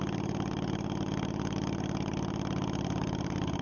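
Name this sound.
go-kart engine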